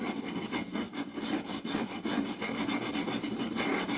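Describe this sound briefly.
Fingers scratching and tapping fast on a round wooden plate: a dense, unbroken rasping dotted with many quick taps.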